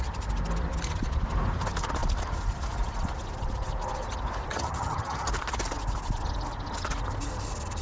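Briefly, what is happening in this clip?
Aerosol spray paint can hissing in bursts with short breaks as flat black paint is sprayed onto a metal tool box, over wind rumbling on the microphone and a few small clicks.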